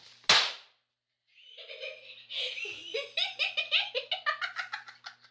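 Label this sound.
laughter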